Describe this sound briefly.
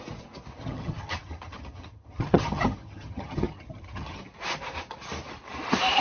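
A cardboard gift box being opened and handled.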